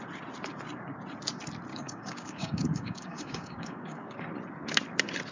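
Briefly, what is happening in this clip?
Footsteps on dry grass and concrete.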